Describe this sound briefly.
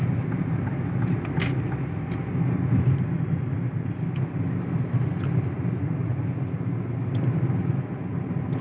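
A car driving, its engine and tyre noise a steady low rumble, with a few short knocks.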